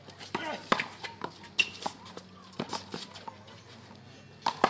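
Rubber handball smacked and bouncing off hands, wall and pavement in a one-wall handball game: a series of sharp smacks, irregularly spaced, with a quick pair near the end. Players' voices are heard between the smacks.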